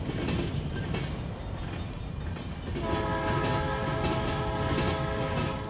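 Covered hopper cars rolling past with a steady wheel rumble and clicking over the rail joints. The locomotive's air horn sounds again about three seconds in and holds until near the end.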